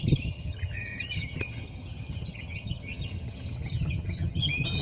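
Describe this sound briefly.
Outdoor birds chirping here and there, with several low rumbles and bumps from the phone's microphone being moved around on a wobbly selfie stick.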